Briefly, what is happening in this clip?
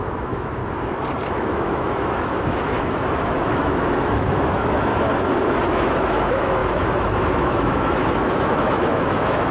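Boeing 787-8's GE GEnx-1B turbofan engines on landing approach, a steady jet engine sound growing steadily louder as the airliner closes in.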